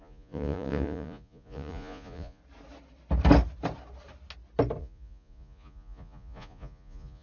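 Handling sounds of tools at a wood lathe: a rustling stretch, then clunks and knocks, the loudest a heavy thump about three seconds in and a sharper knock a second and a half later, with small clicks between.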